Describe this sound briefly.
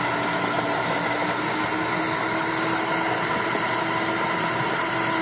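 Electric wood chipper with a 15-amp motor running with a steady whine.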